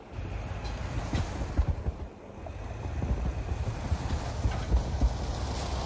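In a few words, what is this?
wind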